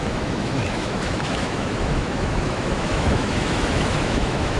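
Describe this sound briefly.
Whitewater rapids rushing and churning around an inflatable kayak, heard up close from the boat as a loud, steady roar.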